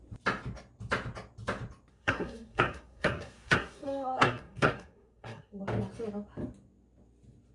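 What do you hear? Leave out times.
Kitchen knife cutting vegetables on a cutting board: a run of sharp, irregular knocks as the blade strikes the board.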